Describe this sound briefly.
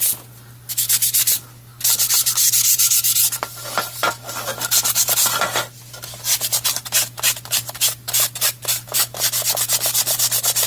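Hand-sanding the plastic body of a model car kit, in fast back-and-forth scraping strokes with a few short pauses: scuffing the bare plastic ahead of primer.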